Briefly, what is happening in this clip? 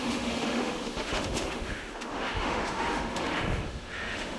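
Mountain bike descending a gravel and dirt trail.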